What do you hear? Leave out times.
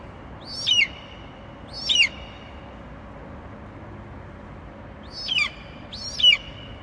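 Bald eagle calling.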